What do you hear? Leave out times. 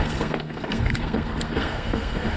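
Mountain bike riding over a rocky trail: repeated thumps, knocks and rattles as it rolls over rock, over a steady rushing noise.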